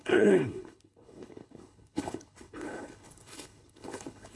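A cardboard parcel and its plastic wrapping being torn open by hand: a loud, short rasp that falls in pitch about half a second in, then irregular crinkling and tearing.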